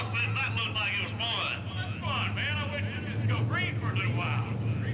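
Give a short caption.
Dirt-track stock car engine idling with a steady low drone, under indistinct voices.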